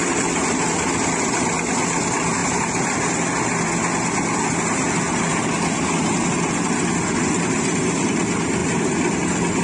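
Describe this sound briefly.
Iseki combine harvester's diesel engine and harvesting machinery running steadily as it cuts and threshes standing rice: a loud, even drone with a constant low hum.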